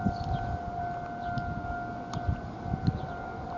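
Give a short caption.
A siren-like warning tone holding one steady pitch.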